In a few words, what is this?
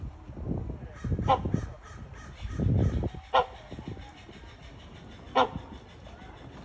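hornbill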